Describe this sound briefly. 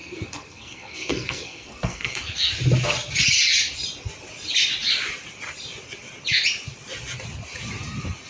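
Heavy electric clothes iron knocked down and slid over denim jeans, with the scrape and rustle of the fabric as it is pressed and smoothed flat by hand, in a run of short irregular knocks and scrapes.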